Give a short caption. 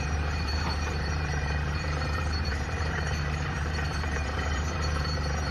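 Truck-mounted DTH borewell drilling rig running at full drilling: a loud, even machine drone with a deep hum underneath.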